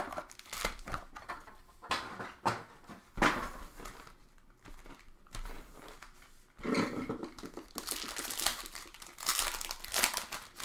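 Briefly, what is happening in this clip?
Panini Select football card packs being torn open, their wrappers crinkling and tearing in irregular spells with short pauses.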